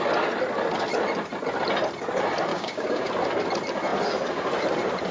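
1915 Baldwin 0-6-2T tank locomotive rolling along light plantation track, heard from the cab: a steady, dense clatter and rattle of the running gear and of the wheels on the rails.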